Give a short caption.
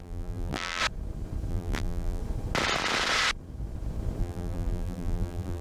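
1952 Bell 47G helicopter's piston engine and rotor running low and steady through a landing approach.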